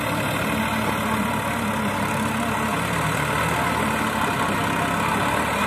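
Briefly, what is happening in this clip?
Farmtrac 45 diesel tractor engine running under load as it drags a soil implement through sand, its pitch slowly wavering.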